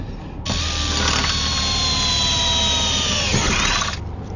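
Cordless drill boring through a van door's steel panel. The motor's whine starts about half a second in and sags slowly in pitch under load for about three and a half seconds, then cuts off abruptly shortly before the end.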